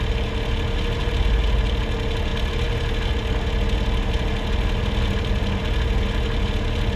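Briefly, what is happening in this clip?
Truck engine idling steadily, heard from underneath at the front axle.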